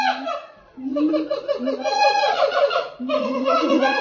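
Voices with laughter: a young child's babbling and squeals among adults' voices, broken by a short pause about half a second in.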